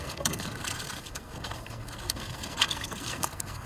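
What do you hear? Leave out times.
A scraper worked in short, irregular strokes over a plastic trim frame, taking off paint softened by paint stripper: a run of scrapes and small clicks.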